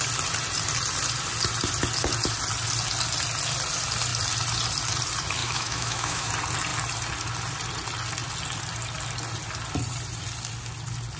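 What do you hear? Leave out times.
Food sizzling in a hot pan, with short clicks of a utensil against the pan as it is stirred.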